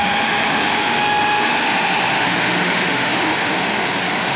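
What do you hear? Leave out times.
Sugar mill cane-crushing machinery running steadily as cut sugarcane is fed in on the cane carrier: a loud, even mechanical din.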